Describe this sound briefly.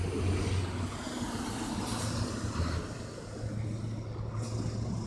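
Freight train of steel coil cars rolling past.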